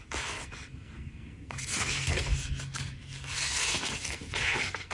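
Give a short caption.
Paperback book pages rustling as the book is handled and its pages thumbed through.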